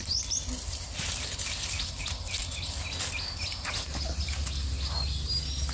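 Outdoor farm ambience: a steady low rumble, getting stronger about four seconds in, with scattered small rustles and clicks and a few short bird chirps near the start.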